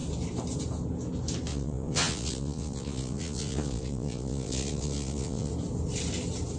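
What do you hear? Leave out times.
Coarse black pepper shaken from a jar onto raw steak.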